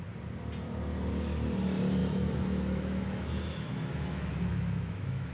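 Low, steady rumble of a motor vehicle engine running, growing louder about a second in.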